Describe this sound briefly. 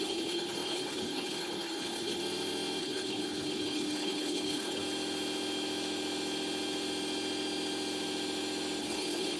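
Electric motor and metal gear train of a 1/14 scale RC tractor truck whining as the gearbox, differentials and cardan shafts spin unloaded with the wheels in the air. It is revved up and down several times.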